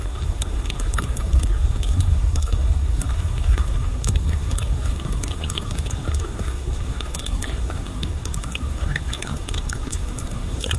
Unnamed Road, Harku, Harju maakond, Eesti - Drainage crossing the health trail.
Drainage crossing the health trail. Bicycles and joggers passing by. Recorder: Zoom H6, MSH-6 mic capsule
30 September